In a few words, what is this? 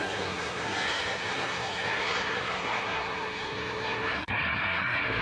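propeller aircraft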